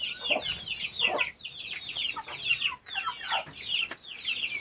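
Chickens with a brood of chicks: many chicks peeping in quick, high, falling calls, with a few lower hen clucks mixed in.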